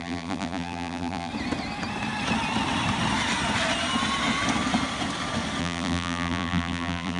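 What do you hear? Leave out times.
Children's battery-powered ride-on quad: its electric drive motor and gearbox whining, the pitch rising and falling as it speeds up and slows, over a steady low rumble.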